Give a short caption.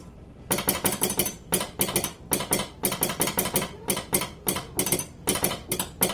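A spoon and knife worked as an improvised telegraph key, clicking out railway Morse code in quick runs of sharp metallic clicks.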